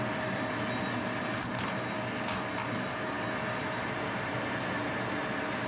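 1941 Axelson 14x30 engine lathe running steadily with its spindle at about 628 rpm: a steady mechanical hum with a steady whine in it. There are a couple of light clicks about one and a half seconds in.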